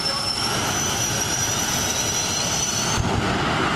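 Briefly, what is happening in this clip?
Jet dragster's turbine engine running with a steady high whine.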